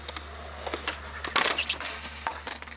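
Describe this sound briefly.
Skateboard wheels and deck clattering along a concrete ledge: scattered clicks.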